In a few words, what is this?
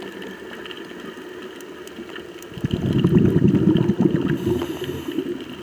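bubbles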